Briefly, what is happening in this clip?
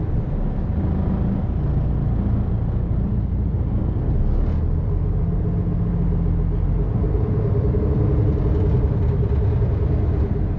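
Steady low engine rumble with a droning hum that fades in and out several times.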